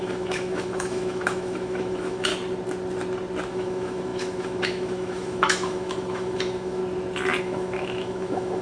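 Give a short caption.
Close-miked mouth sounds of chewing food, with many short wet clicks and smacks.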